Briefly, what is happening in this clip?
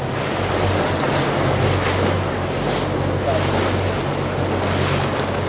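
Motorboat engines humming steadily over the wash of waves, with wind buffeting the microphone.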